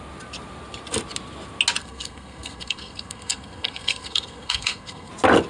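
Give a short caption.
Clicks and knocks of 18650 lithium cells and the plastic battery-pack housing being handled and set down on a workbench.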